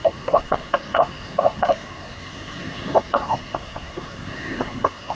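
A faint, irregular run of short clicks or clucks, several half a second in uneven clusters, with a brief pause in the middle.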